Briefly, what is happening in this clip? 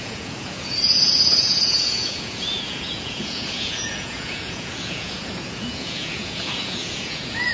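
Rainforest birds calling over a steady background of forest noise.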